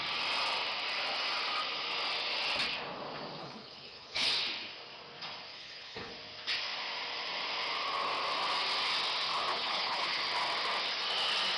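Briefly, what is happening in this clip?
Hypertherm Max 100 plasma torch on a CNC cutting table cutting metal plate: a loud, steady hissing noise from the arc and its air jet.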